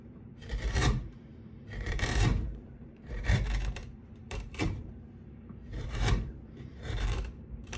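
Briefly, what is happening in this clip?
A sharp hand tool carving the arching of a fiddle plate.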